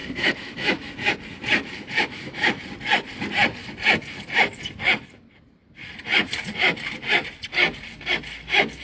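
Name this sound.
handsaw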